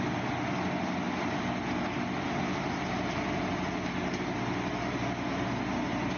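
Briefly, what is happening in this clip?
Industrial tub washer running: a steady, loud rush of water spray over the hum of its pump motor.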